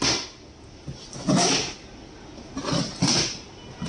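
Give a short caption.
A cleaver-style knife slicing the packing tape and plastic straps on cardboard shipping boxes, with the cardboard flaps being pushed open: a string of short, irregular rips and scrapes.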